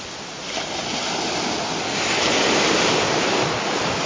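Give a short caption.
Ocean surf breaking and washing up a dark gravel beach in slow swells.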